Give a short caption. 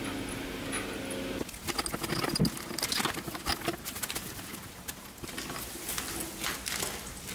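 Metal parts being handled and set into a machine vice.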